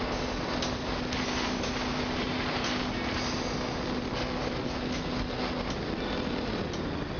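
Electric motor and propeller of a Multiplex FunCub model plane running steadily in flight, heard from a camera mounted on the plane, with wind rushing over the microphone. The steady hum of the motor breaks off near the end.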